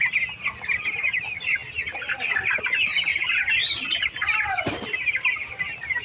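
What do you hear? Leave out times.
A flock of 18-day-old broiler chicks peeping continuously, a dense chorus of rapid, high chirps overlapping one another.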